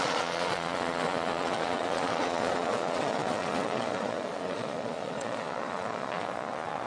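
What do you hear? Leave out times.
Oversize heavy-haulage trucks carrying mining dump trucks on multi-axle trailers passing close by on a highway: diesel truck engines with heavy tyre and trailer rumble.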